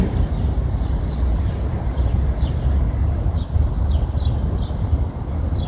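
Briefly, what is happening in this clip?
Outdoor street ambience: a low rumble throughout.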